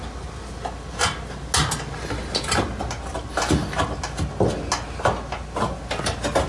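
Irregular light clicks and metal taps, with one sharper knock about one and a half seconds in, as the sheet-metal heating-element housing of an electric dryer is handled and pressed into place against the cabinet.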